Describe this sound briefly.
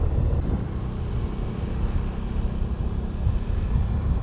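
Wind buffeting the microphone of a camera on a moving motorcycle, over the motorcycle's engine running steadily at road speed; the noise is loud, steady and heavy in the low end.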